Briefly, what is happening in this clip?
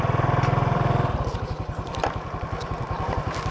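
Small motorcycle engine idling, steady fast pulsing.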